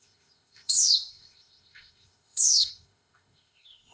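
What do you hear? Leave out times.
Female white-eye (pleci) calling.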